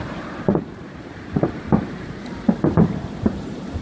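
Distant aerial firework shells bursting: an irregular run of about nine short, dull booms in four seconds, several of them in close pairs.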